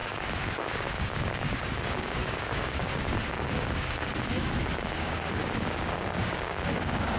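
Curtiss P-40 fighter's V12 piston engine heard from the ground as a steady, crackling, rushing drone while the aircraft flies overhead.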